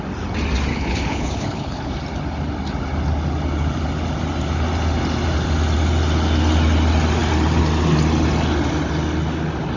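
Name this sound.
truck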